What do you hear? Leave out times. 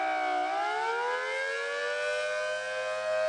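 ACA Allertor 125 10/12-port rotating siren sounding the attack signal, loud.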